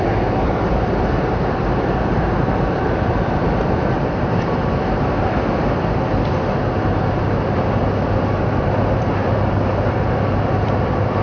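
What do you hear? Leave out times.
Riverboat diesel engine running steadily: a constant low drone with a hum, unchanging throughout.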